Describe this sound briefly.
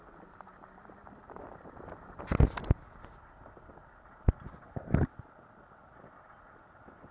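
Footsteps and dog paws crunching in snow over a steady outdoor hiss.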